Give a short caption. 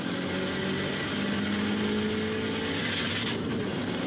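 Subaru WRX STi's turbocharged flat-four engine heard from inside the cabin while driving, its note climbing and dropping back several times as it pulls through the gears.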